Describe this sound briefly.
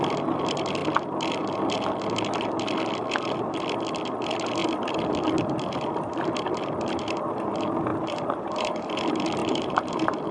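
Bicycle riding on a paved street: a steady rush of tyre and wind noise.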